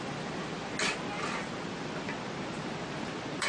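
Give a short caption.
Water spinach sizzling in a hot steel wok with fried beef.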